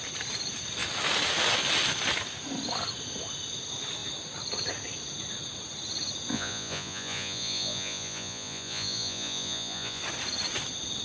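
Insects calling in forest undergrowth: a steady high-pitched drone with a short pulsed chirp repeating about once a second. Brush rustles briefly about one and a half seconds in.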